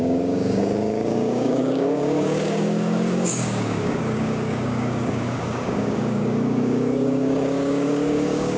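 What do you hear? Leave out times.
Turbocharged Subaru Impreza flat-four engine pulling hard through the gears, heard from inside the car. Each time the revs drop for a shift, the HKS Sequential dump valve lets out a short, loud hiss.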